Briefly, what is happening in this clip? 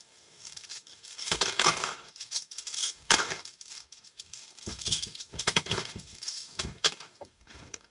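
Small scrap electrical transformers handled in gloved hands over a plastic tub, making irregular clinks, rattles and scrapes of metal and plastic parts.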